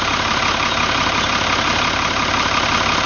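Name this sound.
tractor engine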